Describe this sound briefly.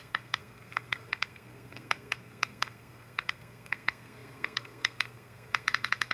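Keys of an E-Tachi B13 keypad mobile phone being pressed: quiet, irregular clicks.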